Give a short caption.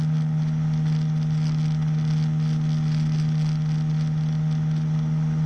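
Small engine of a powered hang-glider harness running steadily at a constant throttle, an even drone with no change in pitch.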